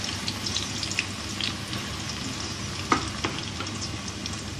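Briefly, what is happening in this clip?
Onion paste frying in hot oil in a metal wok: a steady sizzle with scattered small crackles and pops.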